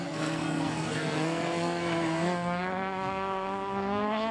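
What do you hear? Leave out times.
Several autograss race cars' engines running hard together, their pitches rising and falling as the drivers rev through the bends of the dirt track.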